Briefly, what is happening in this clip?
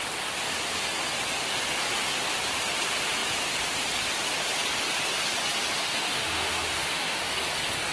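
Heavy tropical downpour, a steady dense hiss of rain falling on the road, the ground and the tree leaves.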